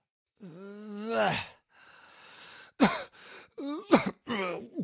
AS012949 disdain
voice of user AS012949
aversion, contempt, despisement, despite, despitefulness, disdain, disgust, human, loathing, male, man, repugnance, repulsion, revulsion, scorn, vocal, voice, wordless